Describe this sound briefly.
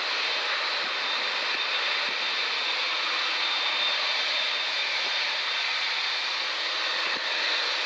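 Boeing 787-8 Dreamliner's twin turbofan engines running at taxi power as the airliner turns onto the runway.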